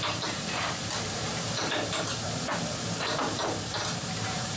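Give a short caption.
Vegetables, fried rice and chicken sizzling steadily on a hibachi steel griddle, with frequent short, irregular clicks and scrapes of the cook's metal utensils and shakers against the grill.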